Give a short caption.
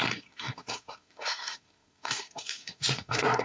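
Hockey card box and its packs being torn open by hand: crinkling, tearing wrapper and cardboard in two busy spells, with a few light rustles between them.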